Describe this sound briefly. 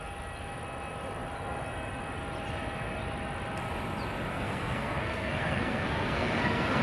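Boeing 737-800's CFM56 turbofan engines rolling out along the runway after landing.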